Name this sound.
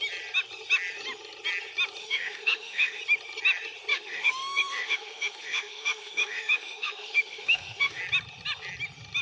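animal chorus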